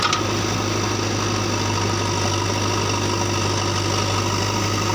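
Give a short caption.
JCB 3DX backhoe loader's diesel engine running steadily while it digs and loads soil, with a few faint knocks.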